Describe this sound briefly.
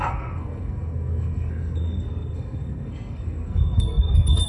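Outdoor ambience: a steady high-pitched tone cuts in and out, with fast light ticking above it and a steady low rumble underneath.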